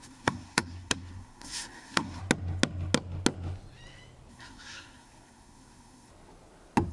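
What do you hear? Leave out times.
Hammer driving nails into a timber deck board.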